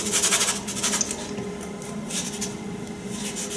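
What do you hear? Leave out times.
Plastic cookie cutter pressed into rolled sugar cookie dough and twisted against a floured wooden board.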